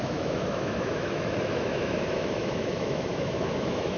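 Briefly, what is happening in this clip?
Ocean surf breaking and washing up a sandy beach: a steady rushing that swells and eases with the waves.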